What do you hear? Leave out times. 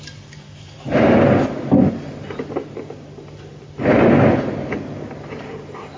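Fireworks going off.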